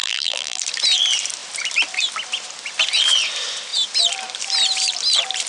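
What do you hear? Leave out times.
A brood of young ducklings peeping: many short, high, rise-and-fall calls overlapping throughout.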